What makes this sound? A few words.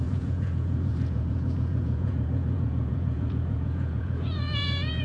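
cat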